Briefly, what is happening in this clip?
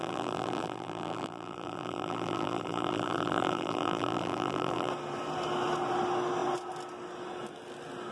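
Upright vacuum cleaner running steadily while pushed back and forth over carpet, with a constant motor hum.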